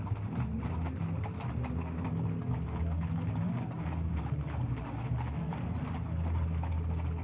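Many horses' hooves clip-clopping on a paved street, with a steady low drone underneath.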